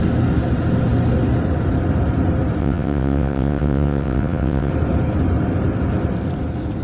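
Mercedes-Benz O500 RSD coach heard from inside the cabin, its diesel engine running with a steady low rumble as the bus moves slowly. Near the end a louder hiss joins in.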